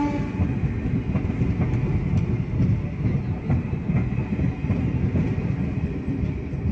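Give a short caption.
A train hauled by a WAG-7 electric locomotive passes close by: the rumble and clatter of its wheels build as it approaches.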